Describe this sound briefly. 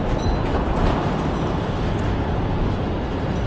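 Wind buffeting an action camera's microphone: a steady, low rumbling hiss that flickers unevenly, with a faint city hum beneath.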